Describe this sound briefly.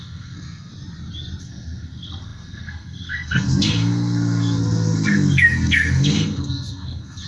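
Caged sparrow chirping: short, sharp chirps now and then.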